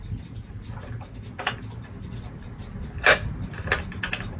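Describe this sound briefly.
Irregular light clicks and taps of hands handling a small cuckoo clock case, fingering its roof and the little cuckoo door.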